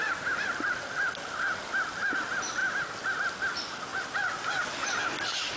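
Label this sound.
animal call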